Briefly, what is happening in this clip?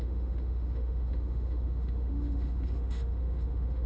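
Tractor-trailer's diesel engine running with a steady low drone, heard from inside the cab.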